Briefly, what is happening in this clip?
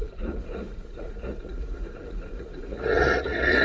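Sunfish dinghy under sail, with water washing along the hull and a low wind rumble.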